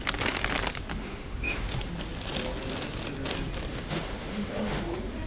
Ottignies-Louvain-la-Neuve, Belgique - In the supermarket
Shopping in the supermarket, on a quiet saturday afternoon.
Ottignies-Louvain-la-Neuve, Belgium